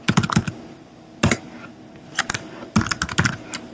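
Typing on a computer keyboard: several short runs of key clicks separated by brief pauses.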